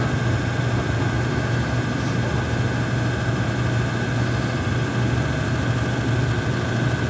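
Room tone: a steady low hum with an even hiss.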